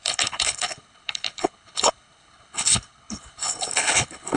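A run of sharp clicks, then scattered clicks and rustling, as a hand fiddles with something close to the microphone.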